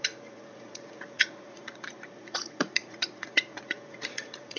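Thin metal lid of a dip can being flexed back and forth by hand, giving irregular sharp cracking clicks, several a second: the edges of the lid's centre giving out as the metal is worked loose.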